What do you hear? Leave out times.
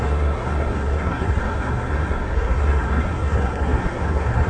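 Steady low rumble of a double-decker bus's engine and running gear heard from inside the upper deck as the bus moves slowly forward, with a faint steady whine above it.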